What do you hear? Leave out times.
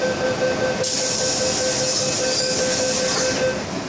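MTR M-Train sounds.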